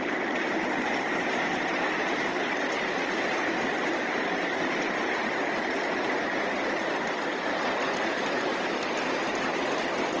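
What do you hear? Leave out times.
A 7½-inch gauge miniature riding train rolling along.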